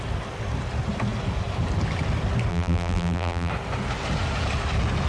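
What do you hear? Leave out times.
Small motorboat's engine running as it speeds across the lake, under a heavy, uneven rumble of wind on the microphone.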